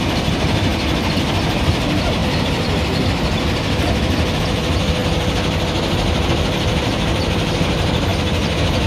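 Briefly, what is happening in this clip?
JCB backhoe loader's diesel engine running steadily under load while the backhoe digs sand.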